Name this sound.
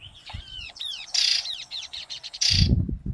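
babbler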